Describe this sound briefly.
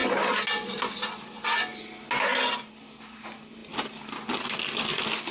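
A spoon knocking and scraping against a cooking pot as cornmeal is spooned into hot broth and stirred for coxinha dough, with scattered sharp clinks.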